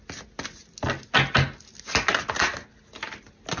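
A deck of tarot cards being shuffled by hand: an irregular run of sharp card snaps and flicks, loudest from about a second in.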